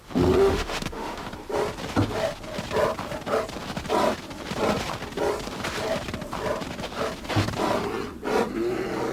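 Soundtrack of a classic Coca-Cola polar bear TV commercial playing back, carrying a run of short animal-like sounds about two a second.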